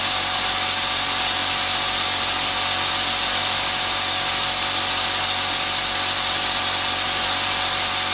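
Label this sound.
compressed air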